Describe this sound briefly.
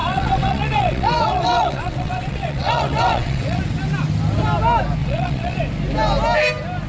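A group of men shouting protest slogans in repeated short calls, over the steady low hum of vehicle engines on the road.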